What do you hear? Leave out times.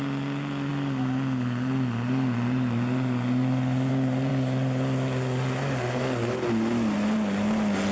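Diesel semi truck engine running hard under full load while pulling a weight-transfer sled, its pitch dipping and wobbling as the pull goes.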